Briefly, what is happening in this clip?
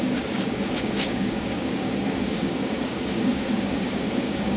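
Plastic parts of a handheld vacuum's dust container rubbing and clicking faintly as it is twisted open and handled.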